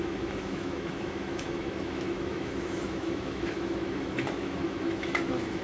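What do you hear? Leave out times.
BMW M42 four-cylinder petrol engine idling with a steady, even hum, with a few faint clicks over it.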